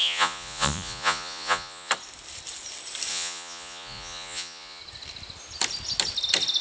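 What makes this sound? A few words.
hatchet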